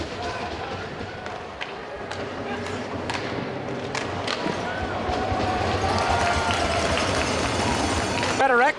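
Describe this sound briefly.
Ice hockey arena game sound.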